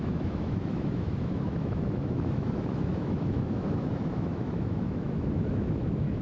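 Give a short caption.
Strong wind buffeting the microphone over waves breaking and washing up a sand beach.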